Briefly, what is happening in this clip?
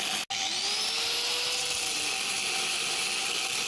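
Electric angle grinder with a cut-off wheel cutting through a steel bracket.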